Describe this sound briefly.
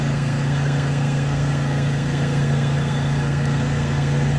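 Motorized mast-climbing scaffold platform running: a steady low motor drone.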